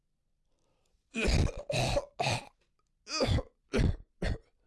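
Harsh, loud coughing: three coughs in quick succession starting about one and a half seconds in, then after a short pause a second fit of four.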